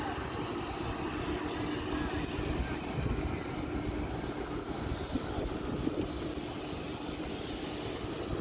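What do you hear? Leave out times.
Steady roar of aircraft engines on an airport apron, mixed with wind on the microphone.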